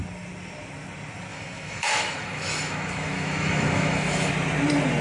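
A metal ladle clacking once, sharply, against a metal soup pot about two seconds in, then soft slurping as soup is sipped from the ladle.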